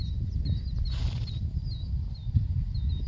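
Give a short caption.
Outdoor pasture ambience: wind rumbling on the microphone.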